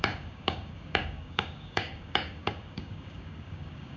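Sharp taps of a small metal tool on the end of a wooden handle set in the eye of a sledgehammer head, driving the handle into the head. About seven knocks come a little under half a second apart and stop a little past halfway.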